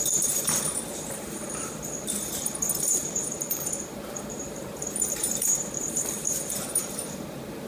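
A dog and a cat play-wrestling on a tiled floor: scuffling in irregular bursts, with sharp clicks and light collar jingling, in three flurries.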